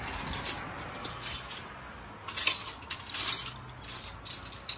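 Scattered light mechanical clicks and clinks of hand tools and metal parts being handled, over a faint low hum.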